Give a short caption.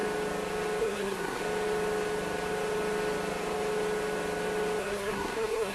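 A faint, steady hum made of several held tones over a light hiss.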